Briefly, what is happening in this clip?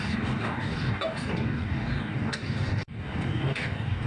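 Busy street-food stall sounds: a metal spatula scraping and stirring food sizzling in a steel wok.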